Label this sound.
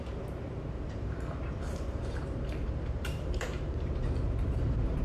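prawn shell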